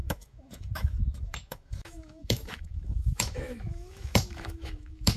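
A series of sharp knocks, about once a second, over a low rumble, with a voice heard briefly between them.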